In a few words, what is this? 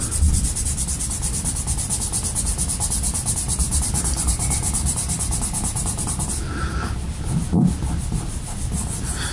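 paper rubbing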